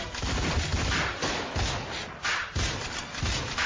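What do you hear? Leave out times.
Dance-remix drum beat.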